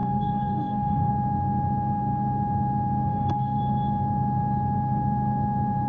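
Inside a Comeng electric train carriage: a steady high-pitched electrical whine over a low hum. Short runs of quick high pips come about half a second in and again at about three and a half seconds, the second run just after a sharp click.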